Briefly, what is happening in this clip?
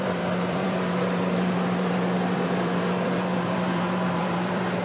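Bathroom exhaust fan running, a steady hum under an even rushing of air.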